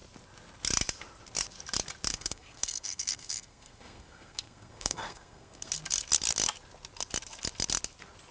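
Ratchet wrench clicking in several short runs as the bolts holding the oil pickup are turned out, with small metal-on-metal clinks between.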